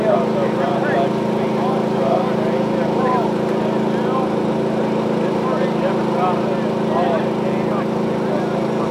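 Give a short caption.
A steady drone holding several even tones, with faint, unintelligible voices of people out on a football field coming and going.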